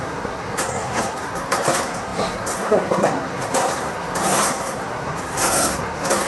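Objects being shifted around on a metal storage shelf: irregular rustles and knocks, about eight in all, over a steady background hum.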